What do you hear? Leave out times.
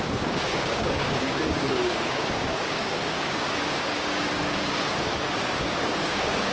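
Steady rushing of strong wind and rough sea waves, with wind buffeting the microphone.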